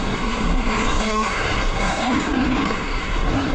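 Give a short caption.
Off-road racing motorcycle engines revving, their pitch rising and falling over and over as the throttle is worked, with more than one bike heard at once.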